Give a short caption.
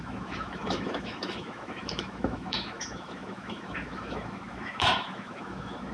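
A few sharp clicks and light knocks from a hand handling a cardboard cream carton on a kitchen counter.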